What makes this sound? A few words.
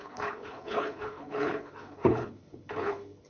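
spoon stirring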